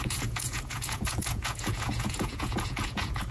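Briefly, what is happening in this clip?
Guinea pigs chewing celery stalks and leaves: quick, irregular crunches and wet clicks of biting and chewing.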